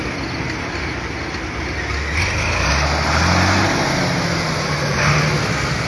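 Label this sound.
tractor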